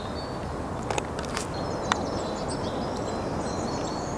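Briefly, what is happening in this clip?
Outdoor ambience.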